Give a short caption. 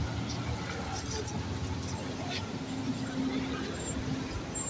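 Street traffic: car engines running as vehicles pass close by, a steady low hum and road noise, with people's voices faint in the background.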